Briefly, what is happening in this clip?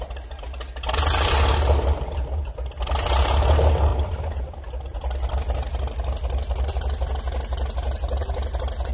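Rolls-Royce Phantom III 7.3-litre overhead-valve V12 engine just after starting.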